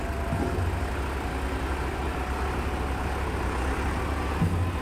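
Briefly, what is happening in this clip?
Diesel engines of farm tractors, Massey Ferguson tractors among them, running at low speed as the tractors pass close by, a steady low rumble with uneven knocks.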